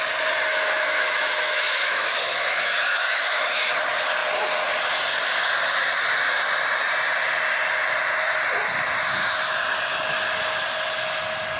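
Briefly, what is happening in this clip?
Turbine-powered RC scale Bell 412 helicopter flying: the steady high whine of its small gas turbine over the whoosh of the rotor blades.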